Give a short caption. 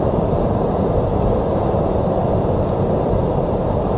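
Waterfall: an even, deep rushing of falling water, steady throughout.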